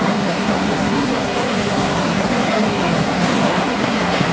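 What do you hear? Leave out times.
Canadian Pacific diesel locomotive's engine running as it slowly hauls a train of tank cars, a steady low drone.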